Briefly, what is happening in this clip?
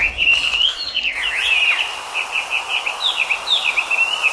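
A songbird singing a long, unbroken stream of rapid, short chirping notes.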